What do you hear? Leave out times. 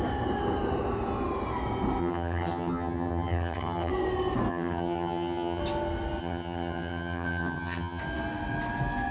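JR East E231-series motor car running, heard from inside the carriage: the whine of its Hitachi IGBT VVVF inverter and traction motors glides slowly down in pitch.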